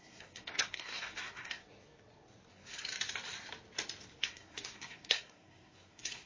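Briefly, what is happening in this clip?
Scissors snipping around a DTF transfer film sheet: irregular runs of crisp cuts and rustling of the stiff film, with a few sharp clicks of the blades, the sharpest late on.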